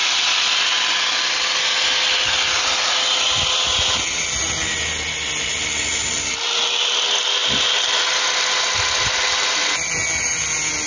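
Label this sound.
angle grinder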